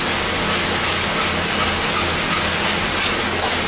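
A chihuahua making small, faint sounds now and then over a steady low hum.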